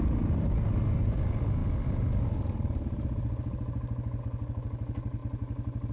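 Yamaha TW200's single-cylinder four-stroke engine running under way, then easing off about two and a half seconds in to a quieter, evenly pulsing putter as the motorcycle slows at a patch of snow on the trail.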